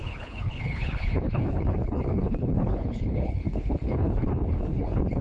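Wind buffeting the microphone: a loud, steady low rumble that grows stronger about a second in. A faint wavering high whine sits over it at first.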